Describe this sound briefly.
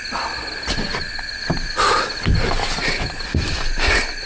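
A large barramundi thrashing in a landing net at the side of a boat.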